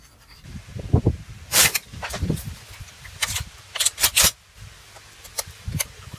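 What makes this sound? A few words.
cracks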